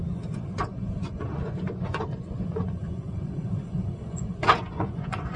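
Steel wolf traps and their chains knocking and clanking against the rim of a barrel of boiling water as they are lifted out. There are scattered sharp clanks, a louder cluster near the end, over a steady low hum.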